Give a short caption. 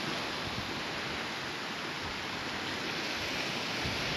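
Sea surf washing over and around shoreline rocks in a steady rush that gently swells and eases, with wind buffeting the microphone.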